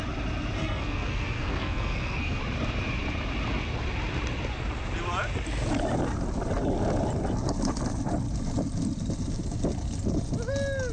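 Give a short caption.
Wind rushing and buffeting on a hang glider's wing-mounted camera microphone as the glider skims low over grass to land.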